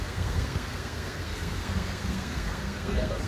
The whole metro trip from Raspail to Trocadéro, Paris. Note the terrible singer around 920. Binaural recording.